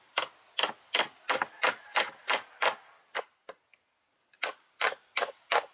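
Hammer blows driving a nail into a wooden pole: a quick run of sharp strikes, about three a second, breaking off for over a second about two-thirds of the way through, then starting again.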